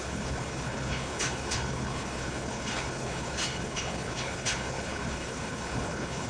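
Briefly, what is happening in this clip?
About ten short squirts from a trigger spray bottle of bleach-based cleaner, in quick clusters, over a steady background hum.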